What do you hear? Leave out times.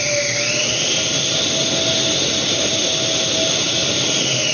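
Osterizer blender's electric motor running unloaded with no jar on the base, a steady high whine over a lower hum. It runs continuously on its repaired on/off switch instead of cutting in and out.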